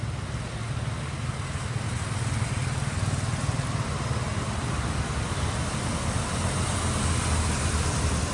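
A motor vehicle engine running steadily with a low hum, growing a little louder in the second half.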